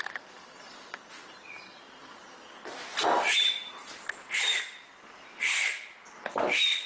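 Owl giving harsh hissing screeches, four of them about a second apart from about two and a half seconds in, after a few brief clicks at the start.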